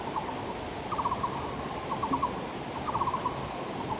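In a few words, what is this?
animal call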